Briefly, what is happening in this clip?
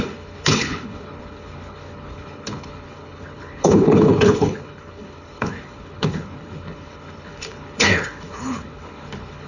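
Metal hardware of a UTV tilt-seat kit clicking and knocking as a clamp is forced into the seat mount by hand: scattered sharp clicks.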